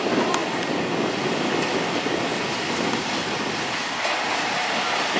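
An EF64 electric locomotive and its container freight wagons rolling through a station: steady rumble of wheels on rail, with a few sharp clicks as wheels cross the rail joints. A faint high whine comes in near the end.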